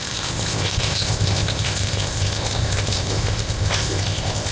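Oil sizzling and crackling in a wok as pieces of food shallow-fry, with a steady low hum underneath.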